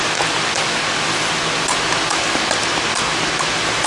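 Lips making a series of quick kissing smacks, about eight short sharp pops at uneven spacing.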